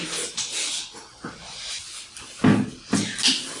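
A book being picked up and leafed through: soft rustles of paper pages and a few light handling knocks, quiet between them.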